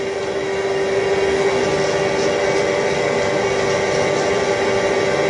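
Corded electric hair clipper buzzing steadily as it cuts through hair on top of the head.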